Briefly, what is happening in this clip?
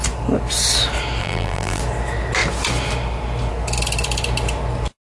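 Small plastic clicks and ticks of a handheld tape roller dispenser and of washi tape being unrolled and handled on a paper planner page.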